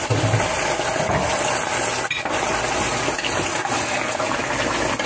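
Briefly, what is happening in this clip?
Yogurt-marinated beef chunks sizzling steadily in hot oil in a cooking pot, with a few knocks and scrapes of a wooden spoon stirring the meat.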